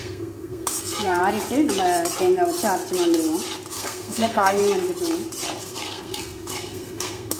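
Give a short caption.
Perforated steel ladle scraping and clinking against a metal kadai as dried red chillies, coriander seeds and dal are stirred and roasted in a little oil.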